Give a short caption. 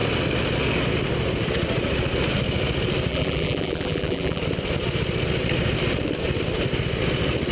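270cc four-stroke go-kart engines running at idle.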